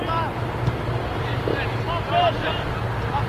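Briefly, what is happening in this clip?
Voices of players and onlookers calling out and talking around a football pitch, heard at a distance in short scattered shouts, with a steady low hum underneath.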